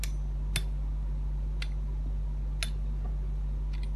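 A handful of faint, sharp ticks at uneven intervals from a steel pizza-cutter wheel being run through a sheet of dough on a worktop, over a steady low electrical hum.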